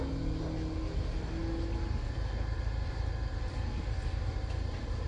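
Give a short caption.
Steady mechanical hum of dairy barn milking equipment.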